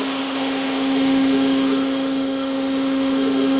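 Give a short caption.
Cordless battery leaf blower running flat out with a steady whine over a rush of air, blowing a pile of dry leaves.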